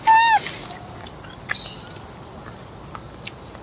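Newborn rhesus macaque giving one short, high-pitched cry, about a third of a second long, that arches up and then drops, near the start; after it only a few faint clicks.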